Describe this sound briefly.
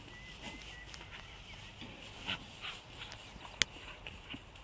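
A puppy tugging and chewing on a plush toy in long grass, with a few faint growls among the rustling.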